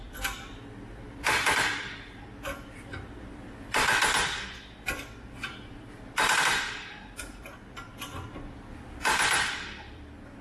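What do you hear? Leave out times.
Jaw puller being tightened by hand with a ratchet to pull a bearing off a power divider input shaft.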